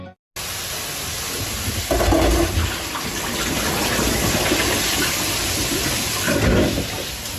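Kitchen spray tap running steadily into a stainless steel sink as bean sprouts are rinsed in a plastic basin, with two louder clatters, one about two seconds in and one near the end.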